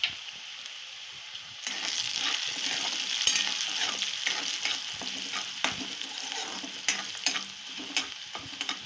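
Chopped onion, garlic and chillies sizzling in hot oil in a wok, stirred with a steel spatula that scrapes and clicks against the pan. The sizzle grows louder about one and a half seconds in, with sharp spatula ticks through the second half.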